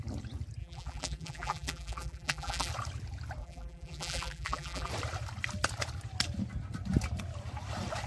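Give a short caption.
Shallow muddy water sloshing and trickling as hands dig through mud and water hyacinth roots.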